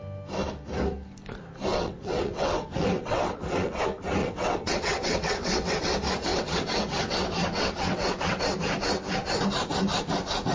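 Hand backsaw cutting a slot into the end of a hardwood bevel-gauge stock, the kerf for the brass blade. A few light starting strokes give way, about one and a half seconds in, to fast, even back-and-forth strokes, several a second.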